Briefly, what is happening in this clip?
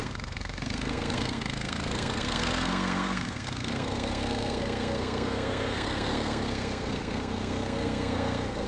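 ATV engine running while riding, its pitch rising and falling with the throttle.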